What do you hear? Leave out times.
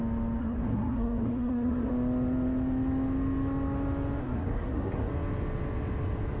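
Porsche Cayman GT4's naturally aspirated flat-six heard from inside the cabin, pulling in one gear.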